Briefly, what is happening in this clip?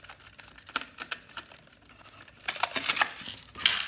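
Irregular clicks, taps and scrapes of a small screwdriver working screws out of a plastic mounting plate on cardboard packaging, with plastic and cardboard being handled.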